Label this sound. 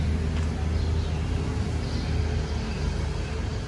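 traffic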